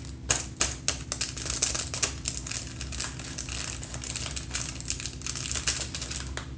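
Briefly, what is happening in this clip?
Plastic snack bag crinkling and rustling as it is handled and opened.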